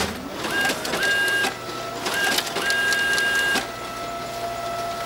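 Office photocopier running. A click and a motor whining up to speed are followed by steady mechanical whirring, with high tones that cut in and out a few times before one lower tone holds and stops near the end.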